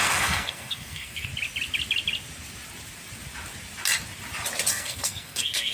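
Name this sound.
bird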